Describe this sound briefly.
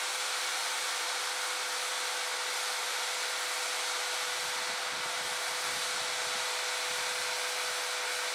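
Handheld electric paddle mixer churning soaked cardboard pulp in a plastic bin.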